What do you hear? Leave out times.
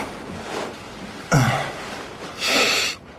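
Four breathy exhales or sighs from a man settling into bed.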